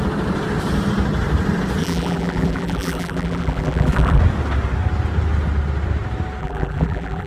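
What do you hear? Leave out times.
Heavy diesel engine running with a steady low rumble, broken by a few short hisses of air.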